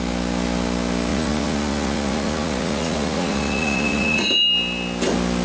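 A steady low hum made of several held tones, with brief higher tones and a short dip in level about four seconds in.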